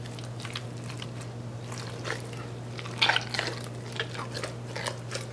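Wet squelching and soft smacks of hands packing stuffing into a raw turkey's cavity, in short irregular bursts, loudest about halfway through.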